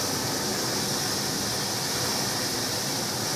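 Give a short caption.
Hot-air balloon's propane burner firing in one long, continuous blast: a loud, steady hiss.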